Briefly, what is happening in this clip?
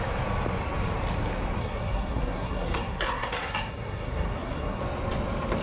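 Massey Ferguson 4707's 3.3-litre three-cylinder diesel engine running steadily under load as the tractor pulls a two-furrow reversible plough.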